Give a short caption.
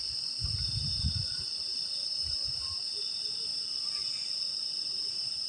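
Steady nighttime chorus of crickets and other insects, a continuous high-pitched drone.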